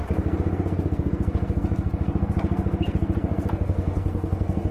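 Yamaha R15 V3's single-cylinder 155 cc engine started up, catching at once, then idling steadily with an even, rapid pulse.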